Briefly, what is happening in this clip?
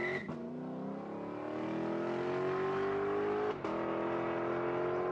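Lexus LC 500's naturally aspirated 5.0-litre V8 accelerating hard away on full throttle. Its note climbs steadily in pitch through each gear.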